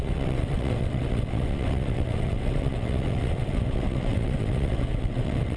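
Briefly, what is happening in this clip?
Microlight trike (motorised hang glider) engine running steadily in flight, under heavy rushing wind noise.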